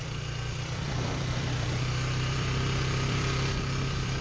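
Polaris Sportsman ATV engine running steadily while riding along a dirt trail, dipping briefly and picking up again about half a second in.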